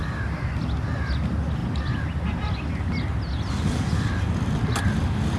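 Birds calling over and over above a faint low rumble, which grows a little louder in the second half as a diesel-electric locomotive running light approaches from a distance.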